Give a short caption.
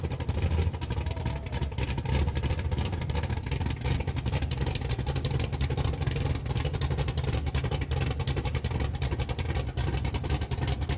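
A burnout car's engine idling with a rough rumble.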